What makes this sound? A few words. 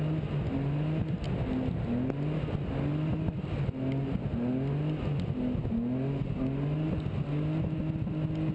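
car engine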